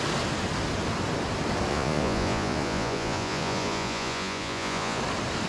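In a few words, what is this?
surf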